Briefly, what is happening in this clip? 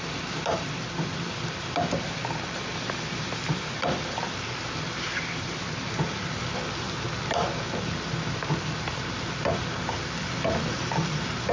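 Mushrooms, broccoli, spinach and chopped bacon sizzling in a wok-style pan, stirred with a wooden spoon.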